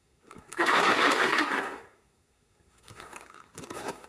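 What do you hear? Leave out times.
A glossy vinyl lips-shaped pouch handled close to the microphone.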